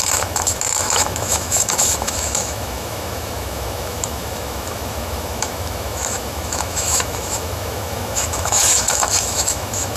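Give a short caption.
A sheet of origami paper being folded and creased by hand: faint crinkling and sharp little crackles of the paper, in scattered bunches.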